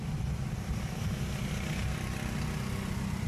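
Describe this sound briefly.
Car cabin noise while driving on a rain-soaked road: a steady low rumble of engine and tyres under an even hiss of wet-road spray and rain.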